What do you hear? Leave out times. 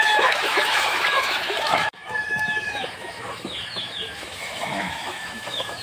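Roosters crowing over clucking chickens.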